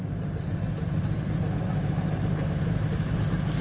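Low, steady rumble of a motor vehicle engine running on the street, growing slightly louder toward the end.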